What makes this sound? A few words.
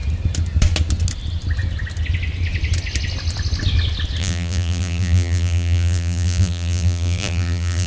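campfire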